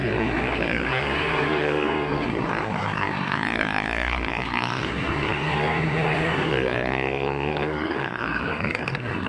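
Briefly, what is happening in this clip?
Several motocross dirt bike engines running and revving, their pitch rising and falling over one another.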